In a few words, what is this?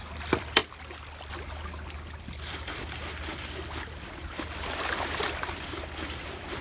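water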